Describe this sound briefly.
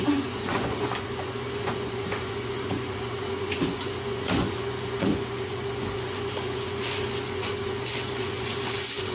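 A cardboard shoebox and a paper shopping bag being handled.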